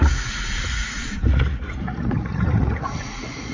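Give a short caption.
Scuba diver breathing through a regulator underwater.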